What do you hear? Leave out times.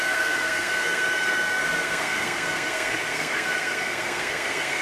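Kintetsu 8000 series electric train running between stations, heard from inside the car: steady rolling and rail noise under a high whine that slowly sinks in pitch.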